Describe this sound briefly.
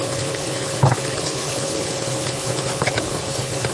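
Shrimp and squid sizzling in a hot wok.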